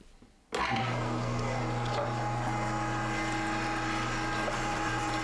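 Weston electric meat grinder that starts suddenly about half a second in, then runs steadily with a pitched motor hum while grinding meat through its plate.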